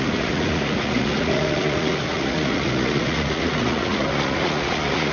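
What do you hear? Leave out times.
Water spilling in a thin sheet over the edge of a stone fountain and splashing onto a metal grate below: a steady rushing splash.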